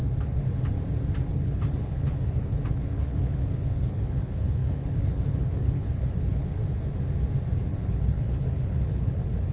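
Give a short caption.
Cabin noise inside an Embraer 190 airliner climbing out after takeoff: a steady low rumble of airflow and its General Electric CF34-10E turbofan engines.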